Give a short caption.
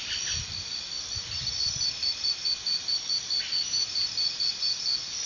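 Insects calling steadily in high tones.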